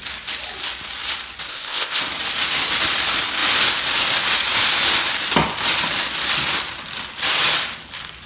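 Tissue paper rustling and crinkling as it is pulled out of a paper gift bag.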